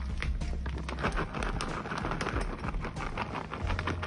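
Plastic bag of shredded cheese crinkling as it is shaken out, with many small crackles and light pattering of cheese shreds, over a steady low hum.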